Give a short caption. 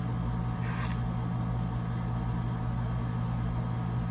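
Steady low electric hum of a running ceiling fan's motor.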